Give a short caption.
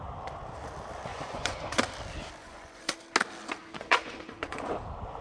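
Skateboard wheels rolling on pavement with a low rumble, broken by several sharp cracks of the board's tail popping and the board striking concrete.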